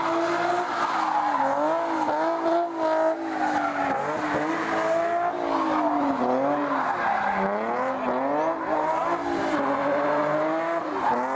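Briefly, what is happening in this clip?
A drift car's engine is held high in the revs while the car slides.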